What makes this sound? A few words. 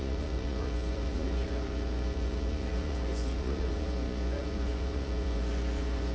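mains hum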